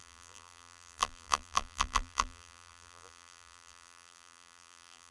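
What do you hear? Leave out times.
Underwater sound picked up by a diver's camera.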